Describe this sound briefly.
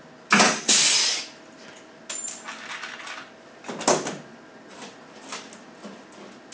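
Air-powered pop rivet gun setting a 3/16 pop rivet: a sharp snap as the rivet pops.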